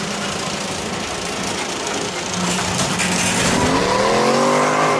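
Car engine revving, rising in pitch about four seconds in, over a steady rushing noise.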